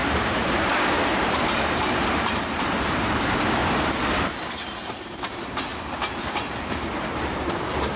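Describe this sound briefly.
Freight train of tank cars rolling past close by, wheels clicking steadily over the joints of jointed rail, with a faint high wheel squeal now and then.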